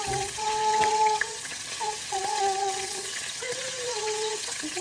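Battered vegan chicken pieces deep-frying in a pan of hot oil, a steady sizzle, with a wavering tune over it.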